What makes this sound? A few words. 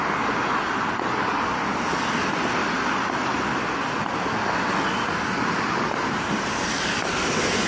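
coach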